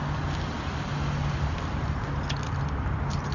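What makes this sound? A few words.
metal clinks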